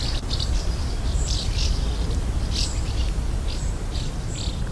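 Small birds chirping: short, irregular high chirps, a dozen or so, over a steady low outdoor rumble.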